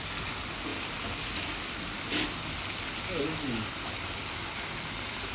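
Steady outdoor hiss with a single sharp click about two seconds in, and a brief low voice sound about a second later.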